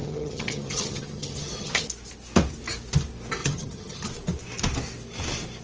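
Rubbing and knocking close to the microphone as the recording device is handled, with a run of irregular sharp thumps from about two and a half seconds in.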